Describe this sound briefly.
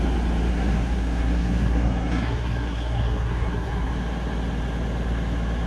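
CrossCountry Class 221 Super Voyager diesel-electric multiple unit running along the platform, its underfloor diesel engines giving a loud, steady rumble.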